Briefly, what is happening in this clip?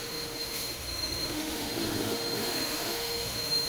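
Steady rain falling on pavement.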